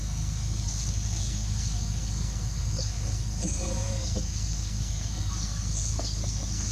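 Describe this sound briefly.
A few short animal calls over a steady outdoor background of low hum and high hiss.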